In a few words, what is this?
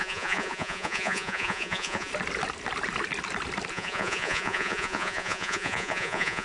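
water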